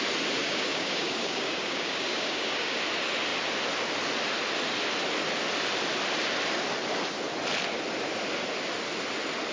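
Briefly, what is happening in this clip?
Ocean surf on a beach.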